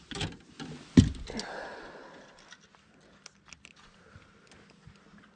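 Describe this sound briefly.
Handling noise on a small boat: clothing rustling and knocks on the deck.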